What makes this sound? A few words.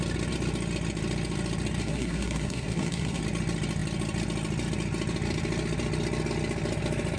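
outboard motor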